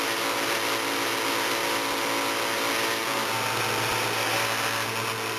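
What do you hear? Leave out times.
Electric bench-mounted chainsaw-chain grinder running steadily, its wheel grinding the chain's teeth.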